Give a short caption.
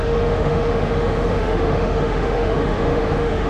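Running sound heard aboard a Keio city route bus: the diesel engine and drivetrain under way.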